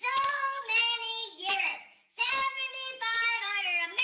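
A person's high-pitched voice singing wordlessly in long held, wavering notes: two phrases with a brief break about two seconds in.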